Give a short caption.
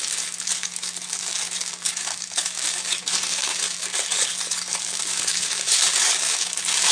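Clear plastic wrapping crinkling and crackling continuously as hands tear and peel it off a small black plastic-and-metal camera belt mount, with a few short knocks scattered through.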